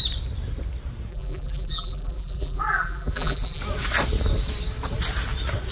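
Wild birds chirping in short, high calls, with a lower call about two and a half seconds in, over faint outdoor ambience.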